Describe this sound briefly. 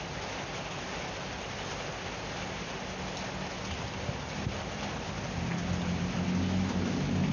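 Steady rain falling, an even hiss of drops on surfaces.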